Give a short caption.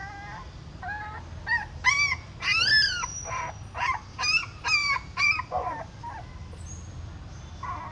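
Newborn puppies crying.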